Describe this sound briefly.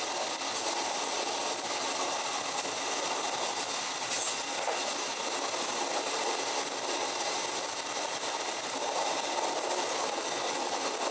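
Passenger train running at speed, heard from the rear of its last carriage: steady noise of the wheels running on the rails.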